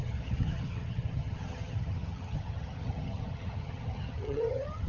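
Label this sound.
wind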